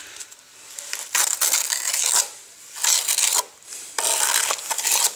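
Steel notched trowel scraping and combing wet tile mortar across a wall, in three strokes of about a second each, the first the loudest.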